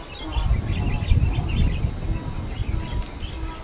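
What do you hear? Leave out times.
Outdoor ambience of small birds chirping.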